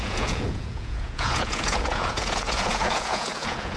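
Wind buffeting the microphone over the rush of a mountain bike's tyres on a dirt trail, with knocks and rattles as the bike rides over bumps.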